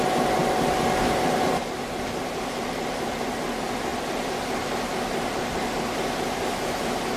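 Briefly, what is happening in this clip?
Steady machine running noise with a constant humming whine.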